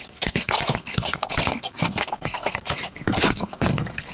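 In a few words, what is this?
touchscreen taps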